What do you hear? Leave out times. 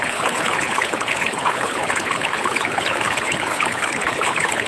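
Mountain stream flowing steadily.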